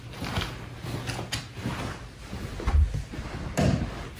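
Soft knocks and handling noises as a person moves through a small room, over a faint low hum, then a sharp click about four seconds in as a closet door is opened.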